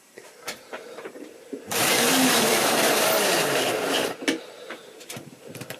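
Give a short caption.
Small electric motor of an OO gauge model railway locomotive whirring as it runs on the track.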